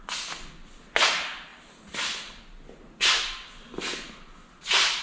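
Soft scuffing swishes about once a second, like footsteps on a hardwood floor.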